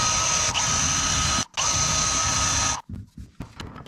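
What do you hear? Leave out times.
Cordless drill spinning a wire wheel brush against a rusted steel trailer pivot bolt held in a vise, scrubbing off surface rust with a steady high whine.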